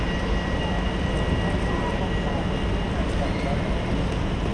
Prinsessegracht, Den Haag, Pays-Bas - Ambience in the street
In the street in front of Royal Academy of Art, Zoom H3-VR